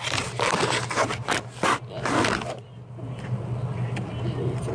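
Handling noise from a phone held against a laptop: a run of scrapes and knocks over the first three seconds, then a faint steady low hum.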